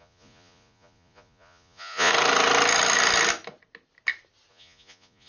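Cordless power driver running for about a second and a half, driving a screw through a plastic junction box into hardwood. A few light plastic clicks follow as the box's lid is handled.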